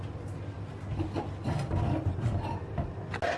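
Steady low rumble of the stove flame under a clay pot of kulambu on the boil, with a few light clicks and a sharper knock about three seconds in.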